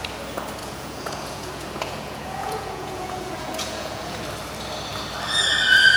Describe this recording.
Children running and screaming in corridor of Harpa concert hall